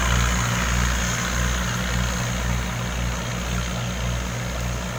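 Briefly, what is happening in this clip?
Diesel engine of a Chao Phraya express boat running under way, loud and throbbing as the boat pulls away through churning water.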